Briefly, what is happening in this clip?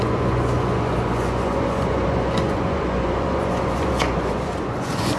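Soft cloth rustling.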